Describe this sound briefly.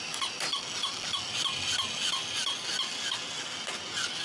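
Mechanical toy poodle running: a fast, even run of clicks from its mechanism with a high squeaky yapping tone pulsing along with them, louder in a few stretches.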